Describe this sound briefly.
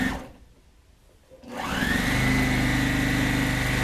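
Electric sewing machine stitching in separate runs, each starting with a rising whine as the motor comes up to speed.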